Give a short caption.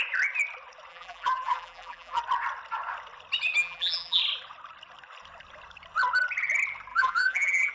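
Male white-rumped shama singing: loud, varied phrases of whistled rising and falling sweeps and quick chattering notes, separated by short pauses.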